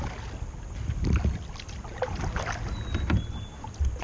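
Kayak paddling: paddle strokes splashing and knocking against the plastic hull every second or two, over a low rumble. Near the end there is a loud, sudden knock.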